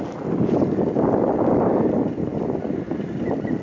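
Wind buffeting the microphone of a camera on a moving bicycle: a loud, low rushing noise. A faint, thin, steady high tone comes in near the end.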